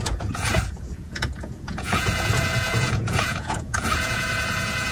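A few light clicks, then from about two seconds in the small geared motor of a Belimo LMB24 damper actuator whirs steadily as it drives the zone damper from closed to open.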